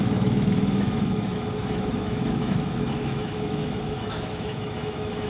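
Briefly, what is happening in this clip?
Lathe spinning a crankshaft while a toothed belt is held pressed around one of its journals: a steady motor hum under a rough rubbing noise.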